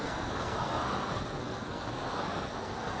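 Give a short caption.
Airflow rushing over an RC glider's fuselage and the onboard camera in flight, steady and loud.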